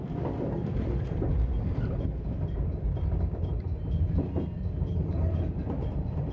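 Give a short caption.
415 series electric multiple unit running, heard from inside its leading cab: a steady rumble of wheels on the rails.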